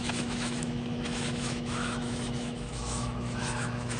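Paper towel rubbing and rustling as the steel head of a ball peen hammer is wiped down with gun solvent to clean off surface rust. A steady low hum runs underneath.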